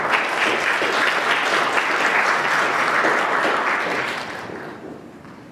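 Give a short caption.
Audience applauding.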